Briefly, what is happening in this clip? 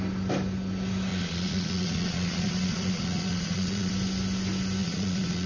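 Hot-air SMD rework station blowing over a motherboard to reflow a small coil into place: a steady fan hum under a rushing hiss of air that swells and dips as the nozzle moves.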